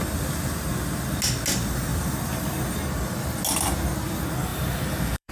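A few light clicks or taps over a steady low background hum: two close together about one and a half seconds in, and a short cluster about three and a half seconds in. The sound drops out for a moment near the end.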